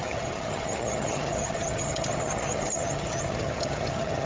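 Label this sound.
songbird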